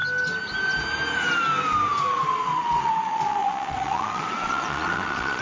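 Fire engine siren wailing: one tone that holds, falls slowly over about three seconds, then sweeps quickly back up about three and a half seconds in.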